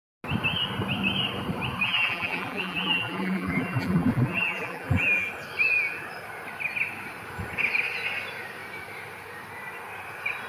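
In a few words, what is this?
birds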